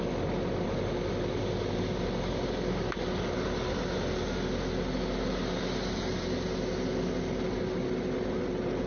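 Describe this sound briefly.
A vehicle engine running steadily at cruising speed, with wind and tyre noise.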